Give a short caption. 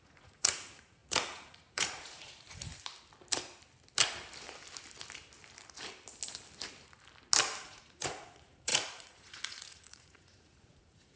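Hands squishing, pressing and stretching a large mass of clear slime mixed with orange slime, beads and glitter. It gives irregular sticky crackles and pops, some sharp and loud and coming in clusters, with quieter squelching between.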